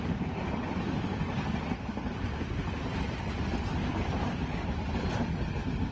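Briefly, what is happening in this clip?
Rajdhani Express coaches running past at speed, their wheels rolling over the track in a loud, steady rumble.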